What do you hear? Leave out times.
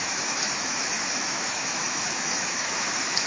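Artificial rain from special-effects rain towers falling steadily on a wet street: an even hiss of water drops on the road.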